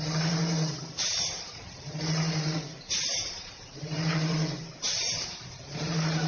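Multi-column stick-pack packaging machine cycling: a steady low hum for under a second, then a sharp pneumatic hiss, repeating about every two seconds.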